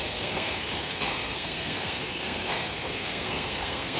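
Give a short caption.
High-speed rotary sticker labelling machine running: a steady, loud mechanical noise with a strong hiss over it.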